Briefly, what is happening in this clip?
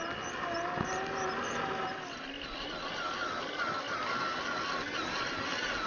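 Electric motor and gear train of a 1/10-scale RC rock crawler whining as it drives, the pitch wavering up and down with the throttle.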